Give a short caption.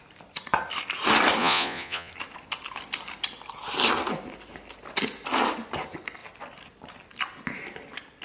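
Close-miked eating sounds: a man chewing mouthfuls of braised pork belly and rice, in irregular loud bursts.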